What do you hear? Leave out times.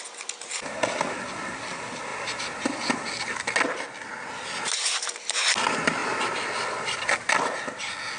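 Skateboard doing shuv-its on smooth concrete.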